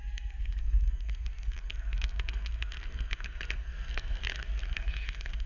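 Snowboard carving through deep powder snow, with a steady low rumble of wind buffeting the action camera's microphone. Scattered short crackles of snow against the board and camera come thicker from about two seconds in.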